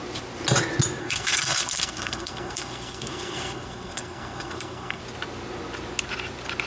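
Handling noise from a metal pin badge and its clear plastic packaging: a few light clicks and knocks, a brief crinkle of the plastic bag about a second in, then faint scattered ticks.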